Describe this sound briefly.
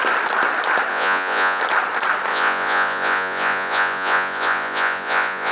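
Large audience applauding in a hall.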